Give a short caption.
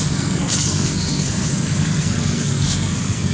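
Steady low engine hum, as from running motor vehicles, with a constant thin high-pitched whine above it and a few faint ticks.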